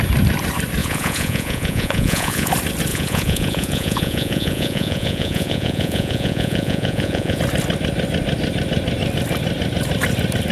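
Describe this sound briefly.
An engine running steadily, with a few short clicks over it.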